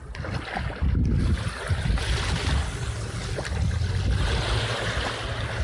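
Wind buffeting the microphone in uneven gusts over the steady wash of small waves on the shore.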